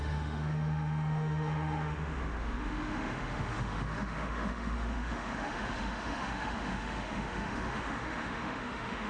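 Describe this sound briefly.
Road traffic: a steady run of vehicle engine noise.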